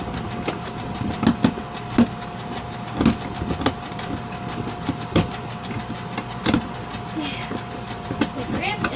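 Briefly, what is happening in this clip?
Irregular sharp clicks and clinks of a screwdriver working bolts in a hard plastic wagon bed, metal tapping and scraping against the plastic, over a steady faint tone.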